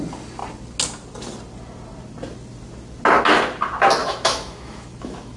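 A guitar cable's metal jack plugs being pulled from the test adaptors and set down on a bench: a faint click about a second in, then a quick cluster of clatters and knocks near the middle.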